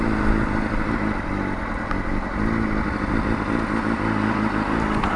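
Honda CBR600RR inline-four engine running steadily at low revs as the bike rolls slowly along.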